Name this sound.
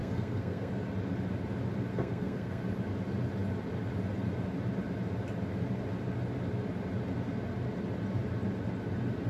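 mechanical hum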